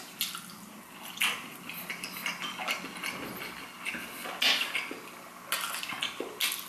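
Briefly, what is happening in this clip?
A person eating fried instant noodles.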